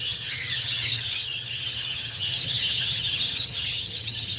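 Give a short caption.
A cage of small parrots (lovebirds, an Indian ringneck parakeet and a cockatiel) chirping and chattering without pause: a dense, high-pitched twittering that rises and falls constantly.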